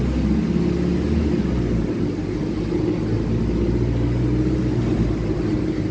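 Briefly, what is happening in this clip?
Mercedes-Benz OH1621L city bus's rear-mounted four-cylinder OM-924 LA turbodiesel, heard from inside the bus through a free-flowing exhaust ("escape libre"). The engine note rises and falls as the bus drives.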